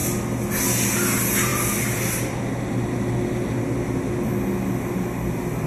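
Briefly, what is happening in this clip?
Steady machinery hum in a machine shop.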